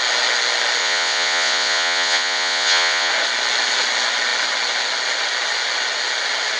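Steady shortwave static hissing from the Tecsun GR-138 portable radio's speaker, with a faint steady tone underneath.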